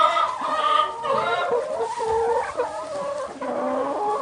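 A flock of domestic hens clucking at close range, several calls overlapping and wavering in pitch.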